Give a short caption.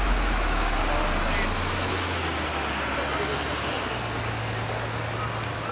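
Street ambience.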